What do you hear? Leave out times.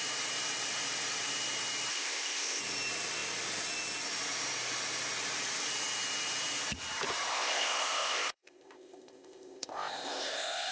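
Benchtop table saw running with a steady motor whine as pine boards are crosscut on a sled, heard in two stretches split by a sudden cut.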